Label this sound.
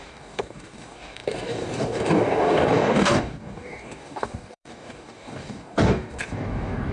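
van door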